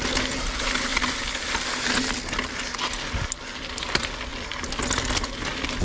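NS Bikes Synonym mountain bike riding fast down rocky singletrack: a steady rush of tyre noise over dirt and rocks, with frequent knocks and rattles from the bike over bumps and a sharper knock about five and a half seconds in.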